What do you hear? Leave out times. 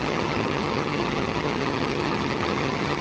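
Ocean surf breaking and washing in: a loud, steady roar of waves that swells a little as the bigger breakers come in.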